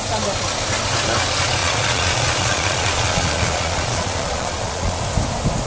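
Distant diesel train engine running with a steady low hum, under an even hiss of outdoor air.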